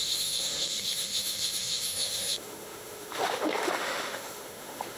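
Fly reel's click drag buzzing as the spool spins on a hooked trout, cutting off suddenly about two and a half seconds in; then a short splash of water.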